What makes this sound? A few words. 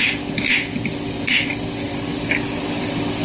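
knife chopping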